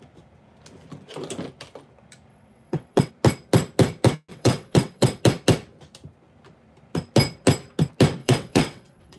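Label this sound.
hammer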